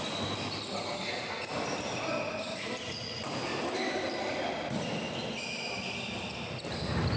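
Badminton doubles rally in a hall: sharp racket strikes on the shuttlecock about every second, with shoe squeaks on the court mat and voices in the background.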